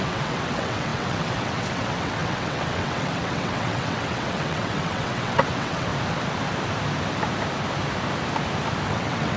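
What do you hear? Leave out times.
Steady, even rushing hiss of forest ambience, like flowing water, with a few sharp snaps and clicks as sticks and fern fronds are handled by a small campfire.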